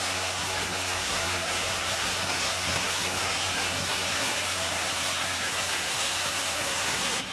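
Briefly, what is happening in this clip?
Vehicles wading through street floodwater: a steady rush of water over a low, even engine idle hum. The sound shifts abruptly a few times where the footage is cut.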